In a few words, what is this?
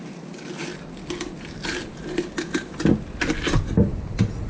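knife and cutting board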